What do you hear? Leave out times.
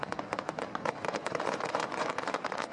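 Fireworks display.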